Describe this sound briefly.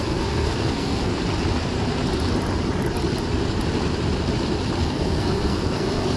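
Steady wind noise on the microphone over moving river water.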